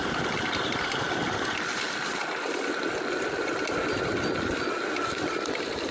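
Brushless front hub motor of an e-bike conversion kit whining steadily under throttle at top speed with no pedalling, over tyre noise on the path and wind on the chest-mounted microphone. The whine stops about five and a half seconds in.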